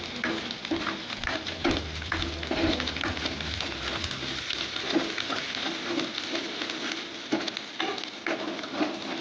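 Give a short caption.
Chopped onion, green chilli and garlic sizzling in hot oil in a kadhai, with a steel ladle stirring the mix and clicking and scraping against the pan many times.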